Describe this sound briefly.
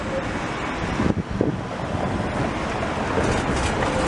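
Two-car ČKD Tatra tram running through a curve of street track close by.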